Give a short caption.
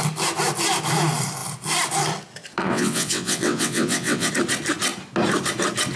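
Japanese backsaw (dozuki) cutting small wooden kumiko strips held in a wooden jig, in rapid short strokes. The sawing comes in several runs with brief pauses between them.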